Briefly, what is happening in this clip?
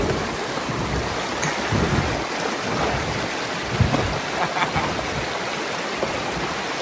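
Water splashing and rushing around a kayak on a flowing river.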